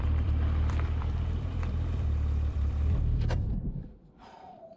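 Porsche 718 Cayman GT4's 4.0-litre flat-six engine and tyres droning at a steady, unchanging pitch as the car drives along, heard from outside beside a wheel. About four seconds in the sound drops away sharply to a much quieter cabin hum.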